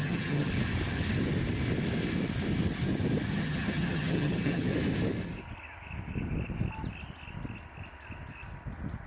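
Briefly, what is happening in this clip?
Wind buffeting the camera microphone: an irregular low rumble in gusts, with short lulls.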